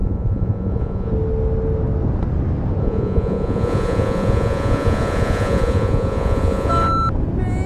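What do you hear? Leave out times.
Aston Martin V12 Speedster's twin-turbo V12 through a QuickSilver sports exhaust with active valves, pulling steadily on the move in the open cockpit. Its note climbs slowly.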